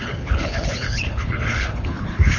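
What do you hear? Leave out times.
Ducks and other birds calling at a pond, many short calls and chirps overlapping.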